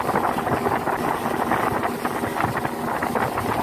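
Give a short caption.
Speedboat's 75-horsepower outboard motor running steadily at cruising speed, with wind noise on the microphone from the boat's speed.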